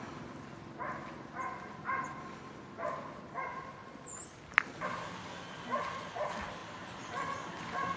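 A dog barking faintly and repeatedly, short barks coming about one or two a second. There is a single sharp click about four seconds in.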